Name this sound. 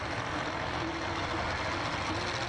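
drag car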